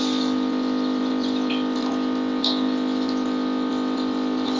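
Water poured from a plastic jug into a frying pan of halwa mixture, a steady trickle and splash, over a steady hum. One short knock about two and a half seconds in.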